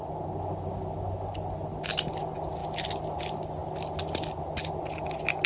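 Small plastic squeeze tubes of gel being handled and squeezed, giving a few scattered soft clicks and crackles over a faint steady background noise.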